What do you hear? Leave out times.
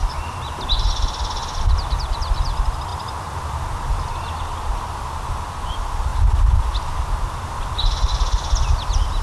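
Outdoor garden ambience.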